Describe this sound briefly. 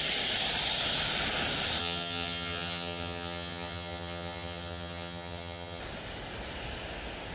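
A vehicle passing on the wet road.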